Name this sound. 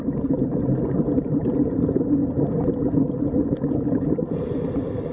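boat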